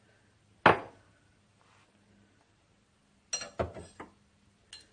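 Metal hand tools and parts clinking as they are picked up and set down on a lathe bench: one sharp knock about a second in, a quick cluster of clinks about three and a half seconds in, and a light tap near the end.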